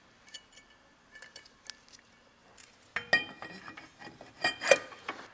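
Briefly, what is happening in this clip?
Metal brake parts and hand tools being handled: clinks, taps and clanks of steel on steel.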